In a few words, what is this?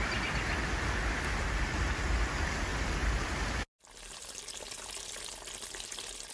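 insect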